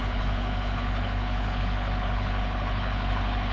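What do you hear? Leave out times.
Tractor engine running steadily while it powers a rear backhoe digging soil.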